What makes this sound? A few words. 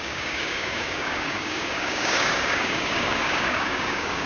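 rain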